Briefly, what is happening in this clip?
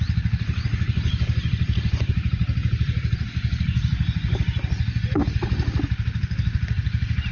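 A small engine running steadily off-screen with a fast, even low thudding beat.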